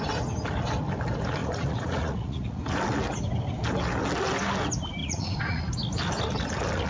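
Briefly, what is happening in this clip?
Water trickling and churning around a radio-controlled model yacht as it runs slowly across calm water, with a faint steady hum from its motor.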